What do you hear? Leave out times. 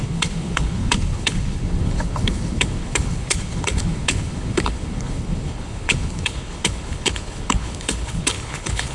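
Small axe chopping into wood.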